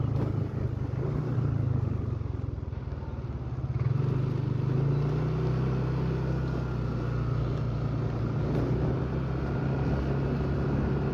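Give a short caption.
Motor vehicle engine running steadily at low road speed under a haze of road noise.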